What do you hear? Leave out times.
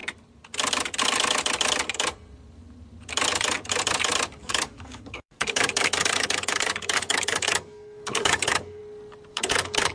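Typewriter being typed on: quick runs of clacking keystrokes in bursts, with short pauses between the runs.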